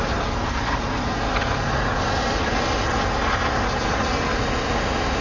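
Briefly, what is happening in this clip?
Hand-held gas torch burning with a steady rushing noise as its flame heats a stainless steel rod to red heat so it can be bent to a right angle.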